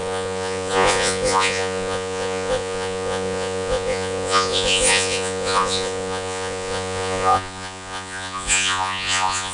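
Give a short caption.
Landline telephone dial tone, a steady single tone from the handset.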